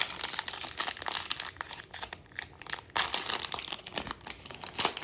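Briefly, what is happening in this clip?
Plastic cello wrapper of a Panini Absolute football card pack being torn open and crinkled by hand: a dense run of crackles.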